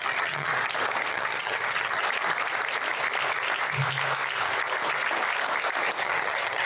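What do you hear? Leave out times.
Audience applauding: a roomful of people clapping steadily, with a few voices faintly under it.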